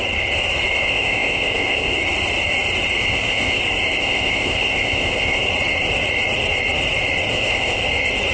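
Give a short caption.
A steady chorus of crickets and other night insects, with an evenly pulsing chirp.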